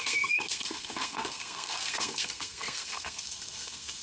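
A dog gives one short, high whine near the start, followed by scattered light clicks, taps and rustles.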